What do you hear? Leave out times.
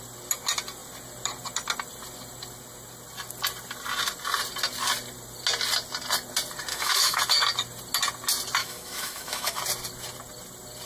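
Irregular metallic clicks, clinks and light knocks of steel cart-frame parts and small bolt hardware being handled and fitted by hand, coming in clusters.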